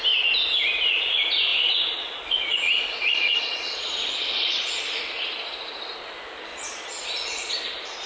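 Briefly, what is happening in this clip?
Many songbirds singing at once: a dense, unbroken chorus of overlapping chirps and trills. A faint steady hum sits underneath.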